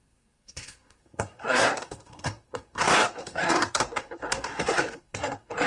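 Fingerboard clacking and scraping on a small quarter-pipe ramp right by the microphone: a quick run of loud knocks and rolling scrapes that starts about half a second in.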